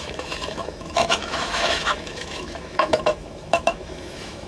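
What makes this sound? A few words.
spoon stirring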